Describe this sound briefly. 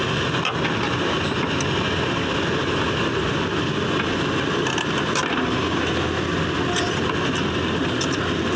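Caterpillar 323D tracked excavator's diesel engine running steadily up close, with faint ticks here and there.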